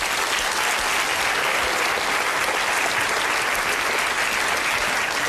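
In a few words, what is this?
audience applause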